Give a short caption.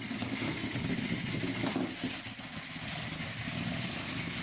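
WowWee CHiP robot dog's wheel drive motors whirring steadily as it manoeuvres on its wheels to line up with its ball for the magnet to catch.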